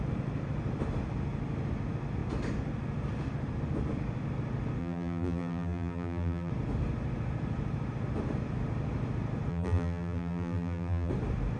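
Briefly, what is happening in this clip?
Tosa Kuroshio Railway 8000-series diesel railcar running along the line with a steady low engine drone. Its wheels click over rail joints in a recurring rhythm, with a few sharper clacks along the way.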